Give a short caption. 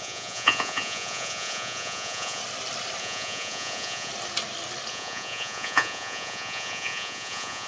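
Yogurt-marinated chicken pieces hitting hot oil and butter in a metal pot.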